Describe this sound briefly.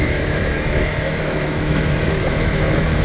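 Two-stroke engine of a 1984 surf jet running.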